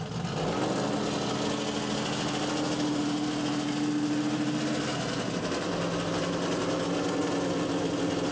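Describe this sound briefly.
A muscle car's engine held at steady high revs for a long stretch.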